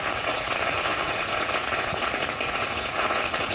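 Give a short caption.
Heathkit SB-310 shortwave receiver's speaker giving out steady static hiss and crackle with faint whistles while the dial is tuned across the 40-metre amateur band and no clear Morse or sideband signal is found.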